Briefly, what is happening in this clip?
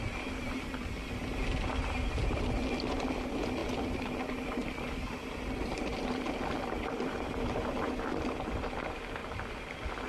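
Mountain bike rolling along a dirt trail: a steady crackle of tyres over loose grit and gravel.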